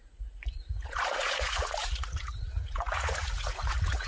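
Water splashing in two bursts of about a second each, a second apart.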